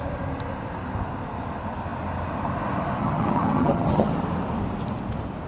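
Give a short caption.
Street traffic: a heavy vehicle's engine drone.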